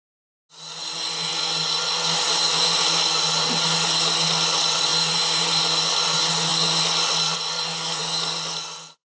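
Small LEGO electric motor running steadily, driving the rotating tank's turntable by pressing against the tank wall: a mechanical whine with a high-pitched tone over a low hum. It fades in about a second in and fades out near the end.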